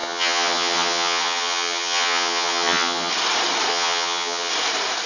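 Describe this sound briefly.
Steady rush of running water from the polar bear enclosure's pool.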